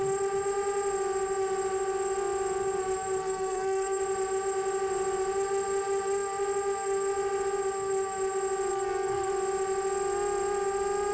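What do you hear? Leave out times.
Brushless motors and propellers of a 250-size FPV racing quadcopter whining steadily, heard through its onboard camera, the pitch holding nearly level as it cruises.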